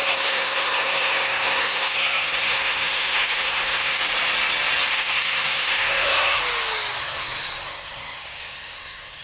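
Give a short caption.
Electric angle grinder starts abruptly and its disc cuts through stiff steel wire mesh: a loud grinding hiss over a steady motor whine.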